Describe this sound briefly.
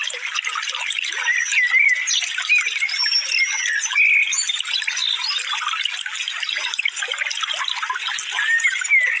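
Steady rush of running water, like a stream, with small songbirds chirping and twittering in quick short phrases throughout.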